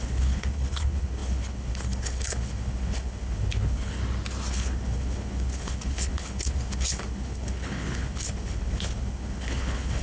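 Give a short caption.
Scissors cutting paper in faint, irregularly spaced snips.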